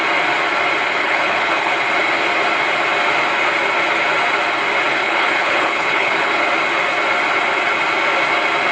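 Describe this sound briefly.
Steady, loud white-noise hiss, unchanging throughout: the white-noise signal that shakes the silicone oil bath and keeps the droplet bouncing.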